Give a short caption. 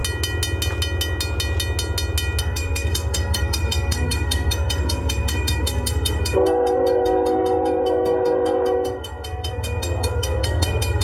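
Air horn of a CN GE ES44AC diesel locomotive leading a freight train, sounding the grade-crossing signal: two long blasts, a short one and a final long one, the warning for a road crossing ahead. Under it the approaching diesels give a steady low rumble.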